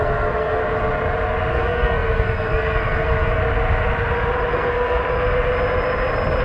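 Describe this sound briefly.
Dual Pro (Dragon Lightning V2) electric scooter at speed: the whine of its twin motors under heavy wind rush on the microphone. The whine climbs slowly as the scooter speeds up.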